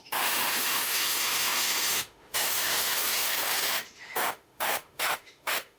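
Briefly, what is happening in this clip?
Paint being applied to the skin areas of a carved wooden statue.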